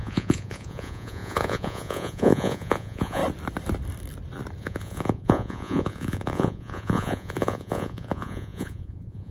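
A dog's teeth and muzzle rubbing and scraping on the taut skin of an inflated rubber balloon as it mouths and pushes it. The result is a run of short, irregular scrapes, thickest from about one and a half seconds in and dying away near the end, with no pop.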